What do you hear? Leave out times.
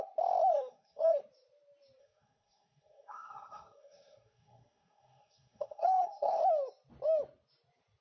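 Spotted dove cooing.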